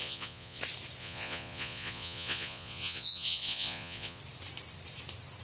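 Forest birds chirping in quick rising and falling notes, loudest about two to three seconds in, over a thin steady insect whine. Scattered light crackles of footsteps on dry leaves run through it.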